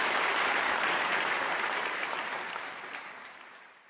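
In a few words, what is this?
applause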